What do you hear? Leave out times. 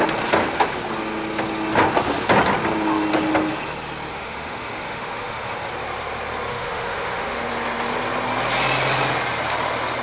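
Mack LE garbage truck's diesel engine running, its note rising and falling as it drives the hydraulics of the Curotto-Can cart tipper. Several clusters of knocks and bangs as plastic wheeled carts are lifted, shaken out over the hopper and set back down.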